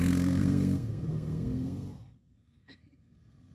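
A dirt bike engine running hard as the bike passes close by. Its pitch drops about half a second in, and it fades out within the next second as the bike pulls away. Distant bike engines rise faintly again near the end.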